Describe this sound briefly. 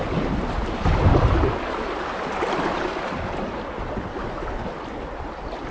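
Rushing river water, an even loud hiss that eases slowly.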